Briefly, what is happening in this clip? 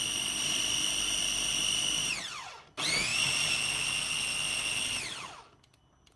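Cuisinart 4-cup mini food processor pureeing boiled tomatoes into sauce. A few clicks come first.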